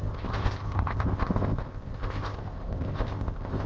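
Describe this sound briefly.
Mountain bike descending a rough downhill trail at speed: steady wind rumble on the GoPro microphone, with the rattle and repeated knocks of the bike over rough ground.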